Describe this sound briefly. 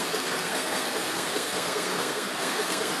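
Percussion quartet playing a steady, dense drum texture on snare drums and pads that imitates a moving train: an even rushing, chugging sound without breaks.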